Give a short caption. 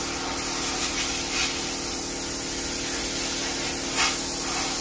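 Steady hiss of a hose-fed spray gun working over a rusty pickup-truck frame, over a steady machine hum.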